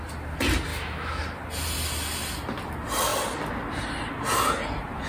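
A man breathing hard and gasping through a burpee. There is one sharp thump less than a second in as he moves on the concrete.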